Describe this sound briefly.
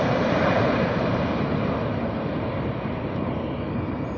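Twin-engine jet airliner taking off at full thrust.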